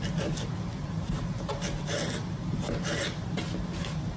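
Kitchen knife slicing a yellow squash into strips on a plastic cutting board: a few soft taps of the blade on the board, the clearest about three seconds in, over a steady low hum.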